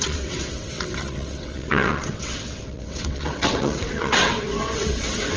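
Eating sounds from a lettuce salad: a fork stabbing into crisp leaves and crunchy chewing, with four sharp crunches, the first about two seconds in and the last near the end.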